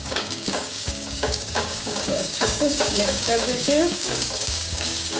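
Spatula stirring and scraping mashed boiled potatoes, paneer and onions around a hot oiled kadhai, with a steady light sizzle from the oil. The scrapes come at an irregular pace.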